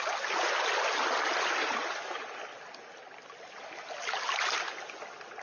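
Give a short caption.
Sea waves breaking and washing against a seawall, each one a noisy rush of surf and foam.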